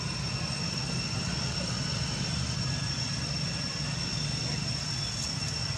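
Steady low outdoor rumble with a thin, steady high-pitched whine above it.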